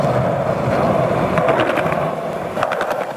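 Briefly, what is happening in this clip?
Skateboard wheels rolling over pavement.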